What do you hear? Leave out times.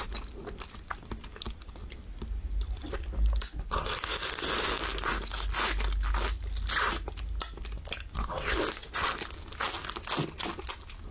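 Close-miked eating of soy-sauce-marinated raw swimming crab: biting and crunching through the shell and legs.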